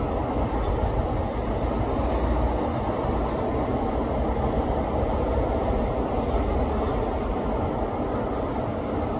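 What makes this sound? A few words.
rumble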